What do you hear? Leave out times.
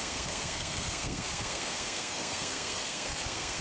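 Waterfall pouring into a rock pool: a steady, loud rush of falling water, with wind buffeting the microphone in uneven low rumbles.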